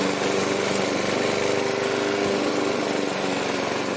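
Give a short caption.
Lawn mower's small engine running steadily.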